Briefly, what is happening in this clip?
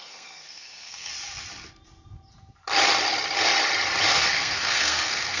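Electric drill with an 8 mm bit running under load as it bores into the steel body panel.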